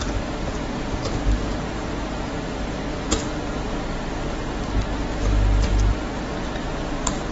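Computer keyboard typing, faint and sparse: scattered key clicks as short terminal commands are typed and entered, with two sharper clicks about four seconds apart. A few soft low bumps sit under the typing, the longest about five seconds in.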